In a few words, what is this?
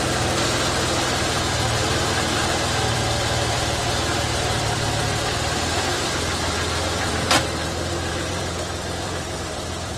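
car engine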